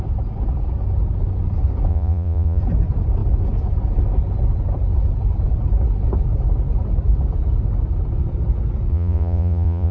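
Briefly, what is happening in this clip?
Car cabin noise while driving slowly on a gravel road.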